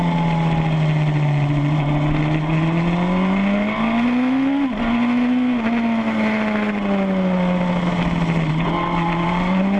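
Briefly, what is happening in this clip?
2007 Suzuki GSX-R1000 K7's inline-four engine at full lap speed on track. Its note falls and climbs again several times as the throttle is rolled off and opened through the corners.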